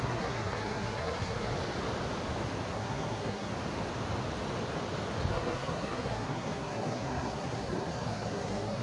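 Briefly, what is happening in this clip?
Steady rush of a small mountain river's waterfall pouring into a rock pool, with the stream running over rocks.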